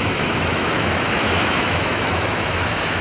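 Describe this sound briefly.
Surf washing onto a shingle beach, swelling and fading in slow waves, with wind buffeting the microphone.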